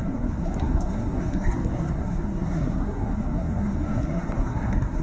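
Liquid poured from a small plastic bottle into a glass Erlenmeyer flask, trickling steadily into the glass over a steady low background hum.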